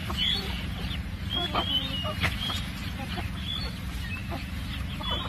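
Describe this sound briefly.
A flock of chickens clucking and calling softly while feeding, many short calls overlapping throughout.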